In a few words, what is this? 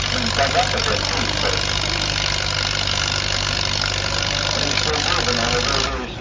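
tractor engine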